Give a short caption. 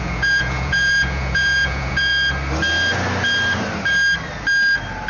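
Large Caterpillar wheel loader's diesel engine running.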